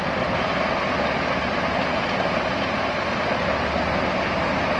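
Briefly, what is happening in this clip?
Steady, even hiss of background noise that does not change.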